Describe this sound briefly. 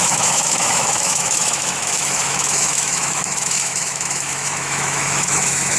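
John Deere tractor engine running steadily while it tows a Side Winder SW84 trail-type rotary cutter, whose blades are spun by one of its tires turning a heavy iron wheel rather than through a gearbox.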